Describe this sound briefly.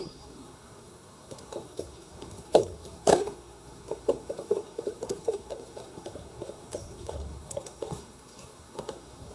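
Handling noise from taking apart a stainless-steel electric kettle: irregular small clicks, taps and rattles of its plastic parts against each other and the metal body, with a few louder knocks.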